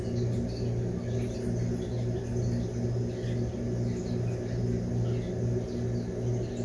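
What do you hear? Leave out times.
A steady low hum, with faint, scattered chirps of small birds.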